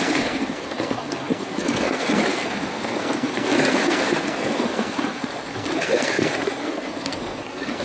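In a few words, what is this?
sea waves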